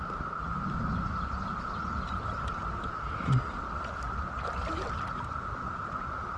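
Steady, unbroken drone of a Brood X periodical cicada chorus over the rush of water in a shallow stream riffle, with a short low thump a little before halfway through.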